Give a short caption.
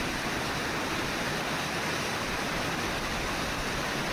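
Steady rush of river water from the Brooks River and Brooks Falls, an even hiss with no break.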